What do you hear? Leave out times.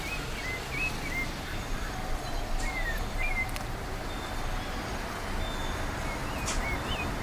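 Birds chirping with short repeated calls over a low steady rumble of street background noise.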